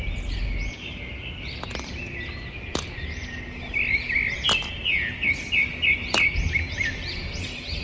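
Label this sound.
bird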